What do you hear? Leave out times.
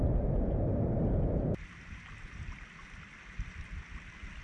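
Waves and surf washing over a rocky reef.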